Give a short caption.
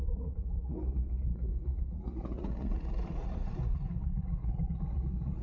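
Go-kart running on track.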